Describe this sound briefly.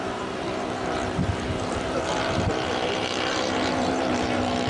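Saito FA-62 four-stroke glow engine of a model airplane in flight, turning a 13x6 propeller. It drones steadily.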